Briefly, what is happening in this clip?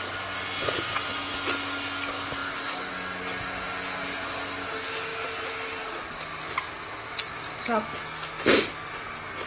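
Eating sounds of rice noodles being taken by hand and chewed.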